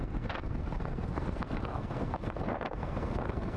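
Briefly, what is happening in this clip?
Wind buffeting the microphone of a camera on a moving car, in irregular gusts over a steady low rumble from the car on the road.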